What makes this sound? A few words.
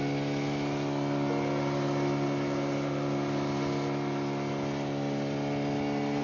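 boat engine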